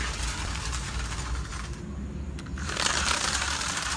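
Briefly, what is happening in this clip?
Small DC motor of a homemade toy car running, its plastic bottle-cap wheels rattling and scraping over concrete.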